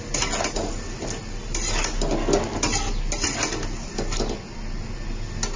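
A spatula scraping and knocking against a metal kadhai, stirring drumstick and potato pieces in a thick masala paste, with a light sizzle of frying underneath. The stirring strokes stop about four and a half seconds in.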